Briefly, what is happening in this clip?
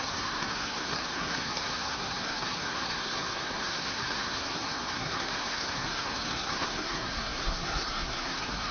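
Steady rush of running water, like a stream.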